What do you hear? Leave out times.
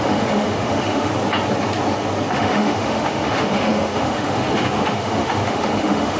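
Hoover VisionHD condenser tumble dryer (VHC 681B) running a bone-dry sensor cycle. Its motor and fan give a steady hum with a regular throb from the turning drum, and scattered light clicks come from the tumbling load.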